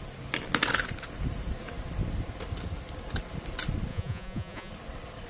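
Stacked bangles clinking and clicking against each other as they are handled, with a quick cluster of clinks about half a second in and scattered single clicks after.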